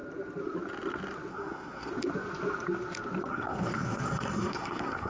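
Underwater pool ambience heard through a submerged camera: a faint steady hum with scattered small clicks.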